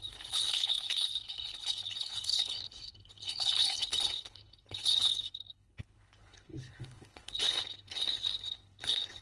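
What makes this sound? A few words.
toy excavator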